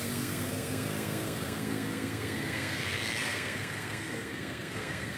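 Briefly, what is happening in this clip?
Engine of a passing motor vehicle.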